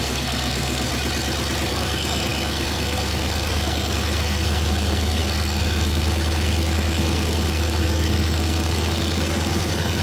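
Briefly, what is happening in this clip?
Freshly rebuilt Ford 8BA flathead V8 running loud and steady on its first start after the rebuild.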